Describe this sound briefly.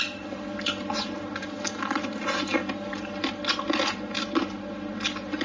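Close-miked mouth sounds of a person chewing blistered tiger-skin green peppers and braised chicken wing.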